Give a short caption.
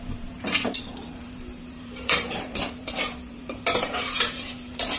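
Chopped onions frying in butter in a pressure cooker pot.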